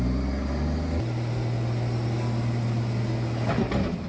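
Heavy vehicle engine running steadily, stepping up in pitch about a second in as it is revved, with a short burst of clatter and hiss near the end.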